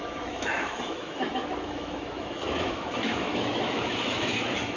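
Airport people-mover train running, heard from inside the car: a steady rumble and hiss with a faint motor whine, and sharp rattles about a second in and again around three seconds in.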